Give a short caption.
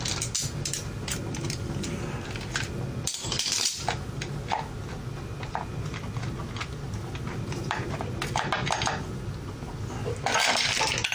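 Metal parts of a Harley-Davidson primary drive clicking and clinking as the primary chain and clutch basket are worked by hand.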